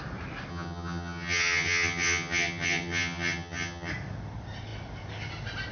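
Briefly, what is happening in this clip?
Waterfowl calling.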